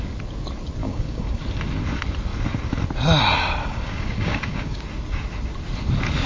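Wind rumbling on an action-camera microphone, with scattered small knocks and scrapes of hands and shoes on granite rocks. About three seconds in there is one brief louder sound that falls in pitch.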